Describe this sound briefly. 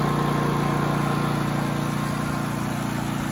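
Cummins Onan P4500i inverter generator's OHV engine running steadily after its no-spark fault has been cured.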